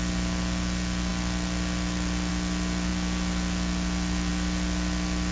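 A steady electrical hum over a faint, even hiss, with no other sound: the background noise of an old film soundtrack.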